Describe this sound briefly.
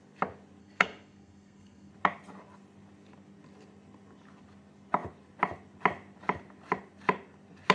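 Cleaver slicing a mushroom and striking a thick wooden chopping board.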